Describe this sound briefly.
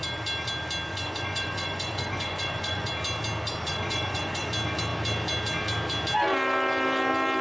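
Freight cars rolling past with wheels clicking over the rail joints.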